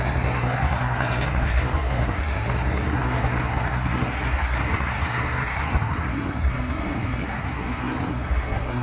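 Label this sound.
construction machinery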